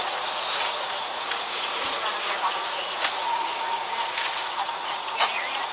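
A steady, high-pitched chorus of night insects, with a few faint, sharp knocks in the background at irregular intervals.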